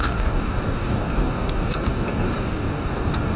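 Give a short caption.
Short, sharp, scattered clicks and chips from a flock of small birds feeding on a concrete bird bath, over a steady hiss from the trail camera's microphone.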